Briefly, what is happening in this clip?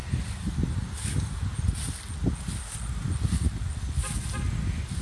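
Wind buffeting a handheld camera's microphone as an uneven low rumble, with soft footsteps through grass.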